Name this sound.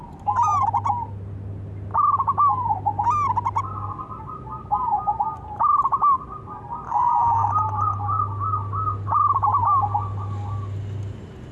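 zebra dove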